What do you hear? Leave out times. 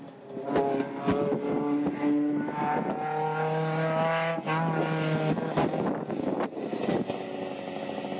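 Station wagon race car's engine revving hard during an autocross run, its pitch climbing repeatedly and dropping back as it works through the course. Frequent sharp crackles run throughout.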